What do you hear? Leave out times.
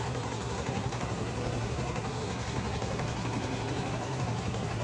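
Inboard engine of a small motorized river boat running steadily under way, with a fast, even chugging beat.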